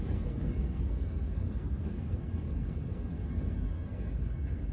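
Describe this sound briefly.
Freight cars (autoracks and boxcars) rolling past: a steady rumble of steel wheels on rail.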